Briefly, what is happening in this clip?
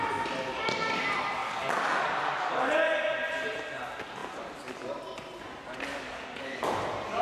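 Voices talking, echoing in a large indoor hall, with several dull thuds of a hard cricket ball bouncing on the matting and striking the bat.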